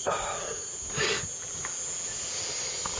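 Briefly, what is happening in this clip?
Steady high-pitched chorus of night insects, with scattered sharp clicks and a few brief soft noises.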